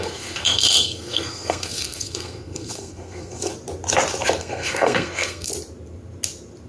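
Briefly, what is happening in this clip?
Thin plastic wrapping crinkling and a cardboard box insert rustling and scraping as packaging is handled by hand.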